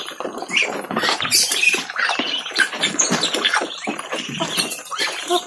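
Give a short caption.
A flock of chickens and Muscovy ducks feeding: chickens clucking among many quick pecking clicks at the feed.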